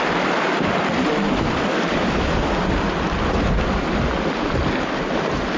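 Mountain burn rushing over rocks, a steady, even wash of water, with wind buffeting the microphone.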